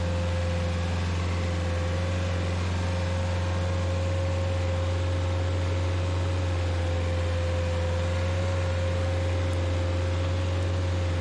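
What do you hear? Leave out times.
Rayco RG50 stump grinder's engine running steadily.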